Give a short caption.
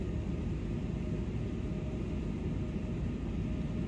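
Steady cabin noise of an Embraer 195-E2 airliner in flight, heard from a window seat: a constant low rush of jet engine and airflow noise with a thin steady tone running through it.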